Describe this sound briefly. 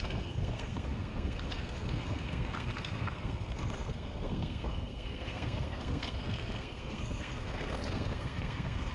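Wind rushing over the microphone and a bicycle's tyres rolling over a gravel forest road on a fast descent, with frequent small clicks and rattles from the bike over the bumps.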